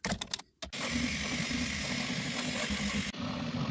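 Enclosed 3D printer running a print: a steady motor and fan whir with a low hum, preceded by a few short clicks in the first second.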